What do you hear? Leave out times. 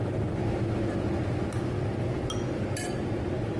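A steel spoon clinking against a glass mixing bowl and a white serving bowl as sliced potatoes are scraped in. A few separate clinks.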